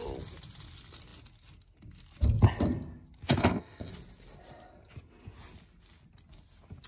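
Tool handling while a brass ball valve is tightened onto a water tank outlet: rustling and scraping, with two heavy thunks about two and a half and three and a half seconds in, like spanners or pliers knocking on the wooden floor.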